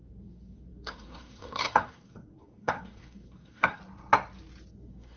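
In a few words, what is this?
kneading meat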